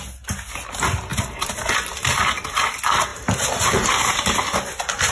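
Irregular light knocks and scuffs as paper rags are pushed by a gloved hand into a PVC toilet drain pipe in the floor, after a brief quiet moment at the start.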